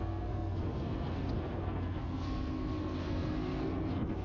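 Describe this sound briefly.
Motorboat under way: the engine's steady hum with water rushing along the hull and wind buffeting the microphone.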